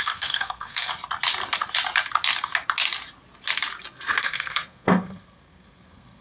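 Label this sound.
spray paint can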